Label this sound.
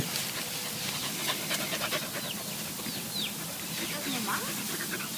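puppy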